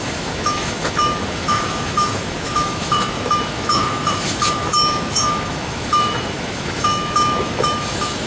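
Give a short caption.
A small bell on a feeding sheep's or goat's collar clinking faintly and irregularly, many short rings at the same pitch.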